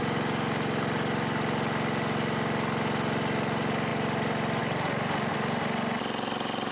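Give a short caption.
Small gasoline engine running steadily under heavy load, driving an old Delco Remy alternator used as a light-duty welding generator.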